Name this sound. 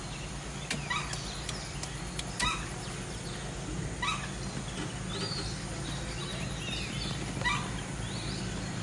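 bird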